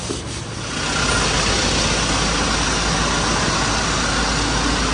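A motor vehicle running on the street, a low steady rumble that comes up about a second in and holds.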